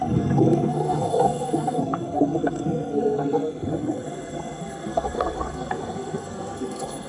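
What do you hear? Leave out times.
Underwater scuba breathing through a regulator.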